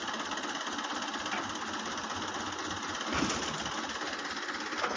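Diesel tractor engine idling with a fast, even clatter, and a brief knock about three and a half seconds in.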